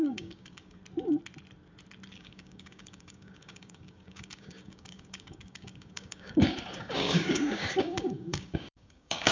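Hands handling and pressing two lemons together close to the microphone. The rind gives a few short wavering squeaks, then a run of small clicks from fingers on the peel. A breathy, noisy stretch follows, and a short loud hiss comes near the end.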